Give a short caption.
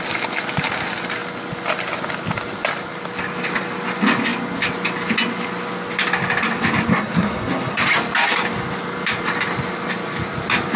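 Cable ties being pulled tight around solar panel wiring on an aluminium roof rail: a few short zipping rasps.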